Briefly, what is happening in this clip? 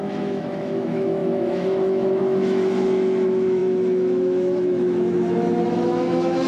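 Legends race car engines running at speed on the track. One engine's pitch climbs slowly.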